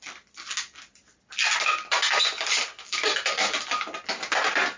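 Inflated latex modelling balloons squeaking and rubbing against each other and against the hands as they are shaped and twisted into small bubbles. Nearly quiet for the first second and a half, then a dense run of squeaks and rubs.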